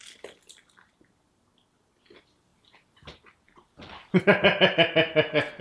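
Crunchy bite into deep-fried French toast and apple pie and quiet chewing, then from about four seconds in a man's loud, rhythmic chuckling with his mouth full, pulsing several times a second.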